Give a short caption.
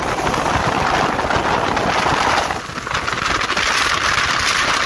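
Wind and road noise from a moving car, a steady low rumble with wind hiss.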